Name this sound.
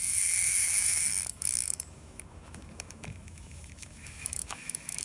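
fishing reel drag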